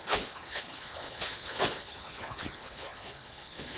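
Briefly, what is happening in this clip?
Steady high-pitched drone of an insect chorus, with scattered faint clicks and rustles from the branches and leaves being handled in the tree.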